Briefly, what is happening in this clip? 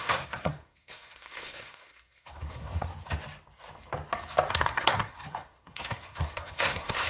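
Cardboard backing card being torn and peeled off a plastic blister pack by gloved hands.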